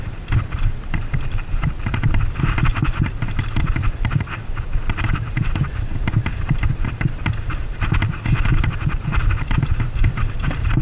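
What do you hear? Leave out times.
Wind rumbling on a helmet-mounted camera's microphone as a mountain bike descends rocky singletrack, with frequent knocks and rattles of the bike jolting over rocks.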